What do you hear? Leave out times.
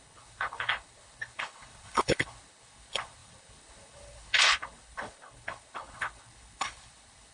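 Small steel drill-chuck jaws and a coil spring handled by hand on a wooden bench: a scattered run of light metal clicks and taps.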